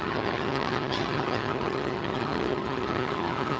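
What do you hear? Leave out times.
Steady din of heavy construction machinery with engines running: a constant low drone and hum, and a high beep repeating rapidly and evenly throughout. The hydraulic hammer is not striking.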